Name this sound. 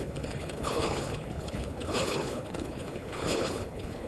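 running footsteps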